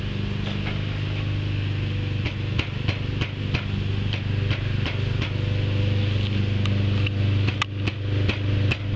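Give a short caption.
Rubber mallet striking a block of wood held against a BMX mid bottom bracket bearing cup, driving the cup into the frame's bottom bracket shell.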